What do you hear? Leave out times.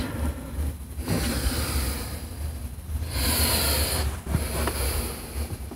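A few soft, hissy breaths close to the microphone in a quiet room.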